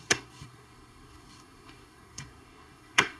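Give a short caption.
Sharp clicks and taps from handling an MBS-10 stereo microscope during its alignment: three distinct clicks.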